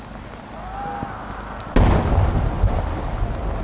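A No. 10 (about 30 cm) aerial firework shell bursting: one sharp, very loud boom about two seconds in, followed by a rolling rumble of echoes.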